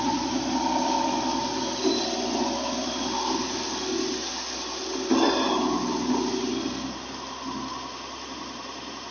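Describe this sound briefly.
Volvo wheeled excavator's diesel engine running steadily while its bucket pours water over the machine's wheels.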